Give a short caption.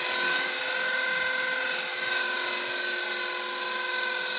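HK 450 PRO TT electric 450-size RC helicopter in flight: its brushless motor and rotor head give a steady high-pitched whine in several tones that waver slightly in pitch.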